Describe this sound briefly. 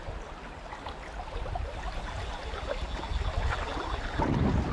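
Fast river current rushing over a riffled bar, with wind buffeting the microphone.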